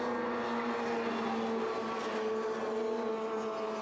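Junior 340-class racing snowmobiles running at speed through a turn of an ice oval, several two-stroke engines making one steady high drone that drops slightly in pitch.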